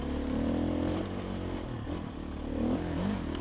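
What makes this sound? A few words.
dirt bike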